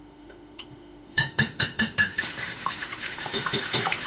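A metal wire whisk beating raw eggs in a ceramic plate: a few sharp clinks about one and a half seconds in, then fast, steady whisking.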